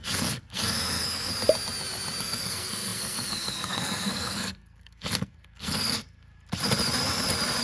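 Cordless drill driving a hole saw through a camper's aluminium wall to enlarge the existing inlet hole. It runs in short trigger bursts, then a steady run of about four seconds whose whine sags a little under load, stops, gives two short bursts, and runs steadily again from about six and a half seconds in.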